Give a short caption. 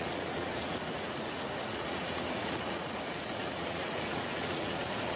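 Rainwater leaking through a shop roof and falling onto wet steel girders and puddled floor: a steady, dense rush of water.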